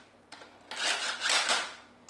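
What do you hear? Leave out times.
Cordless impact driver hammering bolts down on a diaphragm pump's head, in a dozen or so short bursts; the later bursts are briefer and further apart as the bolts seat.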